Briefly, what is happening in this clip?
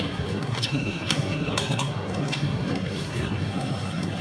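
A steady low hum with scattered small clicks and crackles, from a hand picking at bread on a plastic-wrapped plate.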